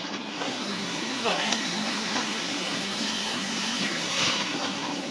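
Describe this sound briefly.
A steady whooshing hum, like a fan or other running machine, with plastic packaging wrap rustling and a few small handling clicks as the wrap is pulled off a new electric scooter and its parts are moved.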